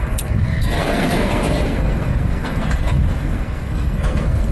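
Loaded petrol tank wagons of a freight train rolling past, a steady low rumble of wheels on rail with a few sharp clicks and a brief rush of noise about a second in.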